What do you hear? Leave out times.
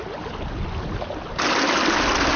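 Wind buffeting the microphone.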